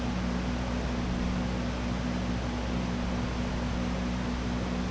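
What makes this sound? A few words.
machine hum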